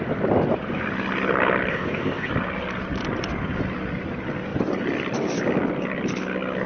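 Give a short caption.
De Havilland Tiger Moth biplanes' four-cylinder Gipsy Major piston engines droning steadily in flight, swelling and fading a little as the aircraft pass.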